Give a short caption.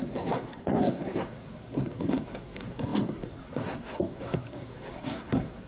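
Plastic bank cards being handled and slid into the slots of a polyester card holder: a series of irregular taps, clicks and scrapes.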